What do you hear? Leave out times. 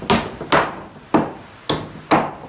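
Hammer nailing wooden deck boards onto a stall wall.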